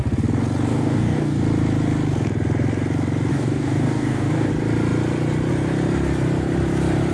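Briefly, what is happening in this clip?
ATV engine close by.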